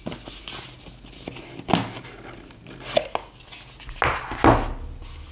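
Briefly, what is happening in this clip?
Cardboard retail box of Samsung Galaxy Buds2 earbuds being handled and opened by hand.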